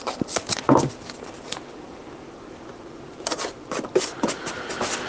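Sheet of card being handled and pressed down by hand over a model engine's cylinder head: light paper crackles and taps in short bunches, with a quieter pause of about two seconds in the middle.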